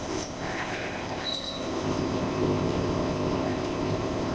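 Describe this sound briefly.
Lathe running as a large twist drill in the tailstock bores into a spinning cast iron blank.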